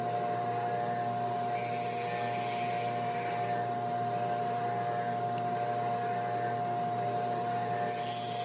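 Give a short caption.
Table saw motor running with a steady whine.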